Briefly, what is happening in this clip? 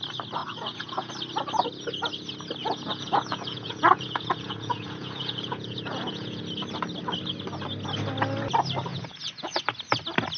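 A flock of Indonesian kampung chicks peeping continuously while hens cluck, the birds feeding at a trough.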